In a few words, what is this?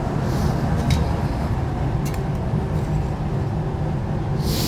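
spatula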